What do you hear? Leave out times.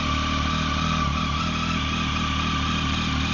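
2016 Triumph Speed Triple 1050's 1050cc three-cylinder engine, breathing through an Arrow aftermarket silencer, idling steadily just after a cold start.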